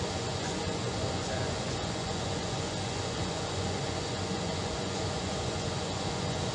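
Steady cabin noise of an Airbus airliner in cruise: an even rush of airflow and engine drone with no change in level.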